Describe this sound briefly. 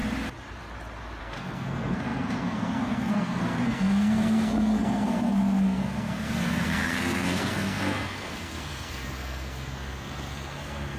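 Supercar engines, among them a Lamborghini Aventador's V12, as the cars drive slowly past, revs rising and falling.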